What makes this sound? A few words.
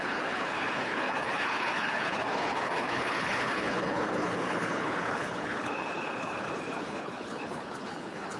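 traffic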